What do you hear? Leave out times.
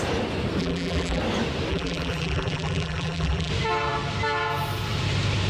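Diesel freight train running with a steady low engine rumble.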